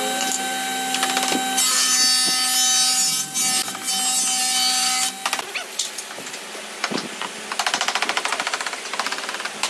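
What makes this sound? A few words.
wooden mallet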